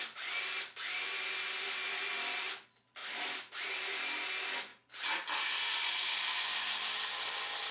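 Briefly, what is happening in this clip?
DeWalt cordless drill driving long 5 to 6 inch screws into a wooden post. A run of short trigger bursts comes first.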